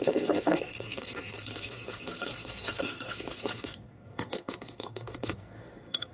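Chopsticks beating an egg in a ceramic bowl: a fast run of clicks against the bowl that stops about four seconds in, then a short second burst of strokes.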